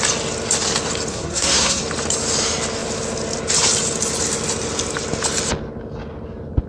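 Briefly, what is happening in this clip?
Hands squelching and kneading wet cement mortar mixed with quarry dust in a steel bowl, with wet squishing and some scraping against the bowl; the mix has just had water added.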